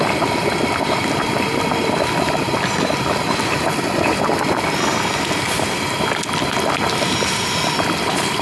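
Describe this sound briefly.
Spicy fish soup boiling in a large steel wok, a steady crackle of bursting bubbles.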